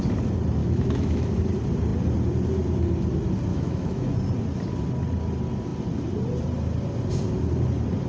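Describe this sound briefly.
Interior drivetrain sound of a New Flyer Xcelsior XN40 natural-gas city bus under way: a steady low rumble with an engine and transmission note that rises and falls as the bus speeds up and slows.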